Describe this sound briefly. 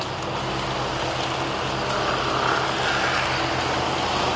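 Steady engine hum of nearby road traffic over a broad rushing noise.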